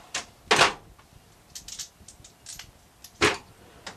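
Rummaging in a metal tool-chest drawer: tools clanking and rattling against each other. There are a few sharp clanks, the loudest near the start and again about three and a half seconds in, with lighter clicks in between.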